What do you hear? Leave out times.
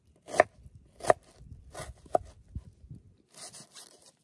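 Chef's knife cutting through a white onion and knocking on a wooden cutting board.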